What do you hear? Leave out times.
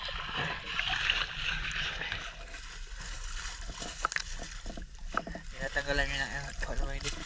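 Seawater splashing and sloshing at the waterline as a mesh net bag is hauled up through the surface, water pouring from the mesh.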